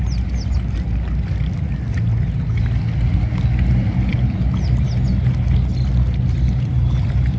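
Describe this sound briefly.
Outdoor river ambience: a steady low rumble, with light water splashing and lapping from fish jumping at the river surface. Birds chirp now and then.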